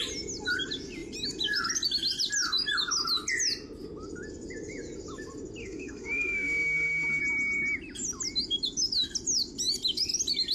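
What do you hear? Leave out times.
A caged white-eye (pleci) singing in the fast, chattering kriwik style: quick twittering chirps broken by three long steady whistles, with two stretches of very rapid high trills.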